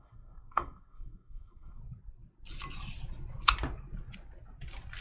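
Trading cards being handled and sorted: a sliding rustle and a few sharp clicks of card edges. Near the end comes the crinkling of opened foil pack wrappers.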